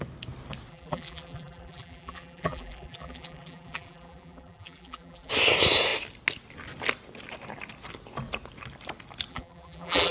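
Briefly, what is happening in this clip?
Close-miked eating sounds: chewing and wet mouth smacks of someone eating mutton biryani with curry sauce, made up of many small clicks.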